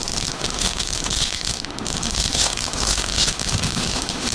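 Foil trading-card pack wrapper being torn open and crinkled by hand: dense, irregular crackling that starts and stops with the handling.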